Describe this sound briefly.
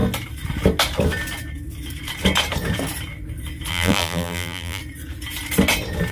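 Hand-operated well-boring rig: metal clinks and knocks as the crew works the drill pipe hung from the tripod's rope tackle.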